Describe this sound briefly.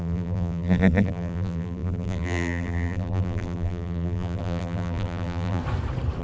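Steady low rumble of wind and sea at a seawall.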